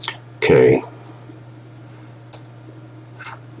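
A few short, sharp clicks and one louder breath-like noise close to the microphone a little under a second in, over a low steady hum. Speech starts right at the end.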